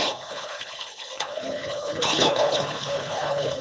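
Water sloshing and splashing in a pot of potatoes and peas as it is stirred with a metal ladle, with a brighter splash about two seconds in.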